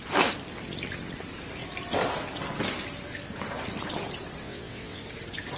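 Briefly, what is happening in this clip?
Thin waterfall trickling and dripping over rock, a faint steady splashing.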